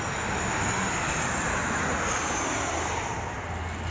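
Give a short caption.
Jet airliner's engines passing low overhead near the airport. The rushing roar with its high whine swells up, eases and swells again, and the whine falls in pitch as the plane goes by.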